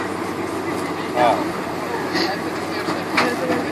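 Steady cabin noise inside a Boeing 747-400 rolling along the runway after landing, with short bits of passengers' voices about one and a half seconds in, and again near two and a half and three and a half seconds in.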